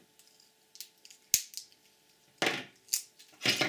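Side cutters crunching and snapping at a small plastic part: a sharp click about one and a half seconds in, then two harsh crunches with a snap between them over the last second and a half.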